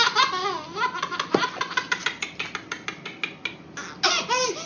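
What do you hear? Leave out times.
A baby laughing hard in repeated fits of belly laughs and giggles, with short pauses between them.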